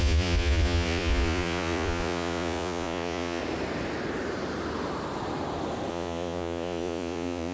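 A deep cinematic boom hits once at the start, a sudden impact with a low rumble and a hissing wash that slowly fade away over several seconds.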